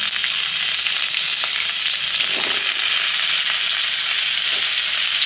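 Sliced ivy gourd and potato sticks sizzling in hot oil in a kadai. The hiss jumps up as the vegetables go in and then holds steady and loud.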